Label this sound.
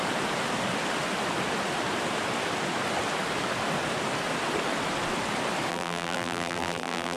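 stream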